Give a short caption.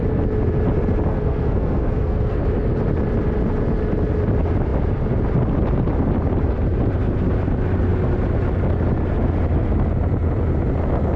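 Yamaha TDM900's 900 cc parallel-twin engine running steadily as the motorcycle cruises, with wind rush on the microphone.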